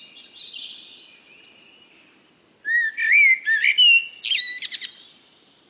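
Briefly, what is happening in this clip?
Birdsong.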